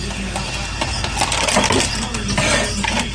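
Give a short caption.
A knife sawing back and forth through the crusty loaf of coconut bake on a plate, in a steady rhythm of strokes, with a few sharp clicks as the blade knocks against the plate.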